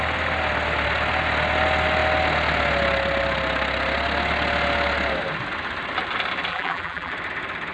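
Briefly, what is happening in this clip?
Massey Ferguson 265 tractor's three-cylinder diesel engine running, with a whine that wavers in pitch as it works.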